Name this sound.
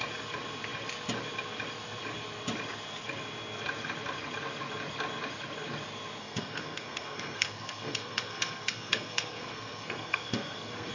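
padlock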